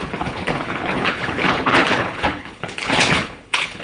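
Plastic shopping bag and packaging rustling and crinkling as someone rummages through it, in uneven rustles with a few sharper knocks.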